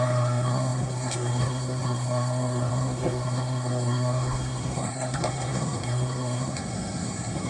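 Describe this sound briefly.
JCB 3DX backhoe loader's diesel engine running steadily under load as the backhoe digs mud and swings it to a truck.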